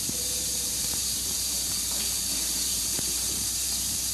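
Steady hiss of an early sound-film soundtrack, with a low hum underneath and a few faint clicks.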